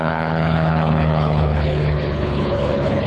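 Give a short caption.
Vintage biplane's propeller engine running in flight, close overhead.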